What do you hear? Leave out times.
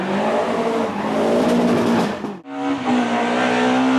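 Rally cars driven hard through bends.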